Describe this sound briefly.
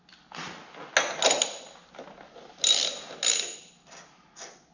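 Socket ratchet with a 5/8 socket being fitted and set on a rocker-arm nut of a small engine's cylinder head: irregular metal clicks and clinks.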